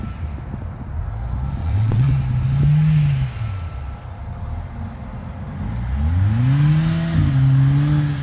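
Mercedes-AMG GLA45's turbocharged four-cylinder engine accelerating twice, rising in pitch and dropping away; the second pull climbs, drops briefly about two-thirds of the way in, then holds before fading. Wind is heard on the microphone.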